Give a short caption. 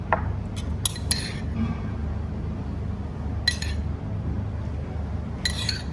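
Metal spoon clinking against a ceramic bowl while stirring a dipping sauce.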